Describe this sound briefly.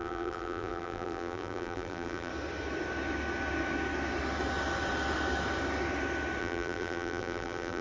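VEVOR 8 kW all-in-one diesel air heater running.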